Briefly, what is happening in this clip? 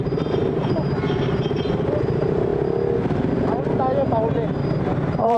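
Motorcycle engines running steadily at low speed as a group of riders moves off together, with voices in the background.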